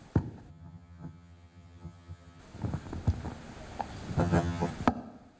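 Handling noise on a headset microphone as it is touched and adjusted: a sharp click, scattered low thumps and rustles, then another sharp click near the end.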